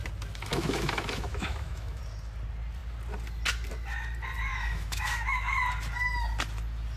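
A rooster crows once: a long call starting about three and a half seconds in and lasting nearly three seconds. Under it are scattered soft knocks and crumbling from soil and roots being worked loose from a pot, and a steady low rumble.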